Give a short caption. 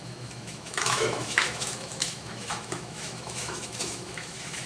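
Hands squeezing and scooping loose baking soda powder and rubbing it around baking-soda eggs in a metal pan, giving dry crunching, crackling handfuls.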